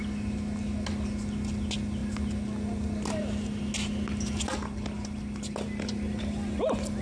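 Tennis balls being struck by racquets and bouncing on a hard court during a rally. There are about eight sharp pops at irregular intervals, the loudest about halfway through, over a steady low hum.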